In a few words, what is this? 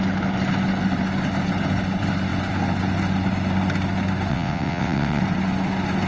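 combine harvester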